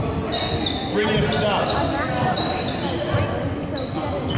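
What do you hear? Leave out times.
Basketball game sounds echoing in a school gym: a ball dribbling on the hardwood floor, sneakers squeaking and spectators talking.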